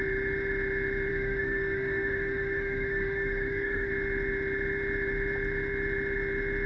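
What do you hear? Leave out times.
Diver propulsion vehicle (underwater scooter) electric motor running at a steady speed underwater, a constant whine over a low rumble.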